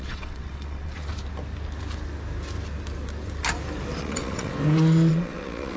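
Steady low rumble of a car engine running nearby. About four and a half seconds in, a short loud pitched tone sounds for about half a second.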